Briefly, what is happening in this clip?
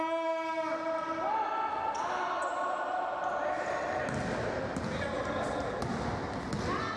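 Basketball game sounds in a sports hall: the ball bouncing on a hardwood court and sneakers squeaking.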